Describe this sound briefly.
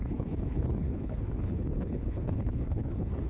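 Steady wind noise buffeting a handlebar-mounted camera's microphone while riding, with a low rumble underneath.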